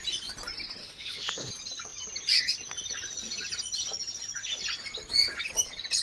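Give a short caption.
Canaries singing.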